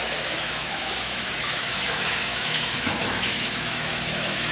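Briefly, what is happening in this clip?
Steady hiss of background noise, with a faint low hum underneath and a few light ticks.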